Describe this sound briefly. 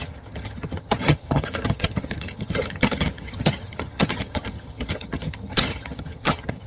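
Plastic pry tool working along a 2019 Volkswagen Jetta's plastic dashboard trim panel, a string of sharp clicks and short scrapes as the stubborn trim clips are forced.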